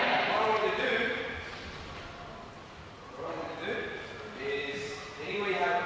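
A man speaking, his voice echoing in a large sports hall.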